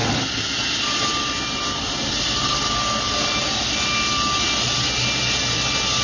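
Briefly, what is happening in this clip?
The band saw of an old sawmill, built in 1938, running and cutting lengthwise through a poplar log, a loud steady mechanical noise.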